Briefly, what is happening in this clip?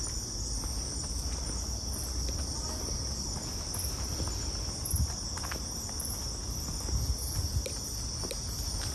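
Steady, high-pitched drone of a tropical insect chorus.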